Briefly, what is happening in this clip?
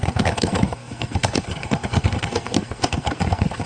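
Typing on a computer keyboard: a fast, uneven run of keystroke clicks.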